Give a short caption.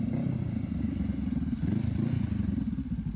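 Honda Rebel 500's parallel-twin engine through a Coffman's Thunder exhaust with the silencer insert fitted. It grows louder as the bike rides up toward the listener.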